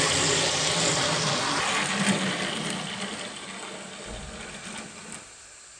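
Model diesel locomotive's electric motor and wheels running on the track with a steady whirr, fading over a few seconds until it goes quiet about five seconds in: the train is slowing to a stop under Lenz ABC asymmetric-DCC braking.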